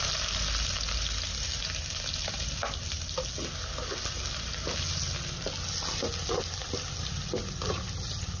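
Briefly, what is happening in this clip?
Chopped onions frying in hot groundnut oil in an aluminium kadai.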